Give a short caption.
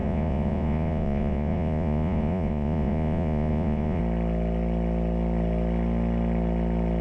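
2017 Honda Civic Si's 1.5-litre turbocharged four-cylinder on a cold start, through a catless front pipe, downpipe and straight-piped exhaust with no muffler or resonator. Just after it fires.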